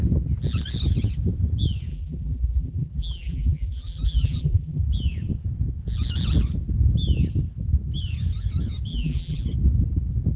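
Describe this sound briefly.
A bird calling over and over at a cat in the tree.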